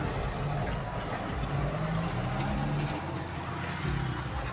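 Street traffic: a pickup truck's engine running as it drives past, with motorcycle engines around it. A sharp click right at the end.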